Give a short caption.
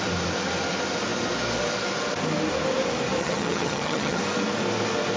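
Paper straw production and packaging machinery running with a steady mechanical hum and hiss.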